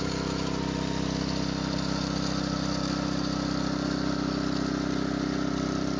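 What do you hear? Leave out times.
Small engine of a walk-behind power tiller running at a steady speed, driving a generator attachment. The pitch stays even and the sound is loud.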